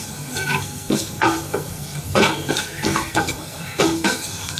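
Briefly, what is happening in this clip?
Wooden spatula stirring mustard seeds, cumin and urad dal in hot oil in a nonstick pan, scraping and knocking against the pan several times over a faint sizzle of the frying seeds.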